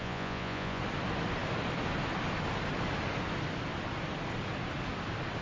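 A steady rushing noise, even and unbroken, swelling slightly about one and a half seconds in.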